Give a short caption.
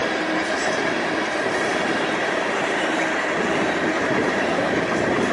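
Norfolk Southern covered hopper cars of a freight train rolling past: a steady noise of steel wheels running on the rails.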